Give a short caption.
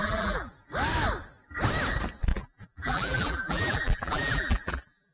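Brushless motors and propellers of a GEPRC Cinelog FPV quadcopter whining in repeated throttle bursts, the pitch swooping up and down with each punch and chop.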